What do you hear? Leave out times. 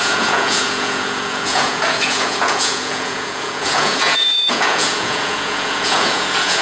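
Semi-automatic ultrasonic tube filling and sealing machine running: a steady mechanical hum.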